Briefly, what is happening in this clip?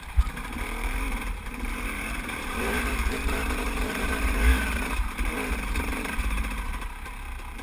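Dirt bike engine revving up and down as it is ridden over a rough, rocky trail, with heavy low rumble from the wind buffeting the camera microphone.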